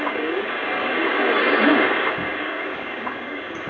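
Shortwave receiver tuned to 10 MHz playing the WWV and WWVH time signals: short second ticks about once a second under hiss and static, with a faint voice in the noise. The signal swells and fades with propagation.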